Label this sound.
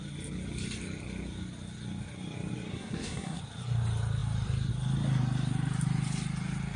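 vehicle engine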